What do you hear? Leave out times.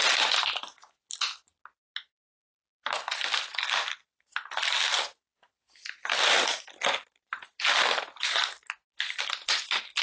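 A stand-up coffee bean pouch crinkling as it is handled and turned over in the hands, in short irregular bursts separated by brief pauses.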